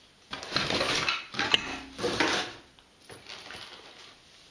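Hands rummaging through a cardboard box's compartments, with packaging and parts rustling and knocking in three or four short bouts and a sharp click about two seconds in.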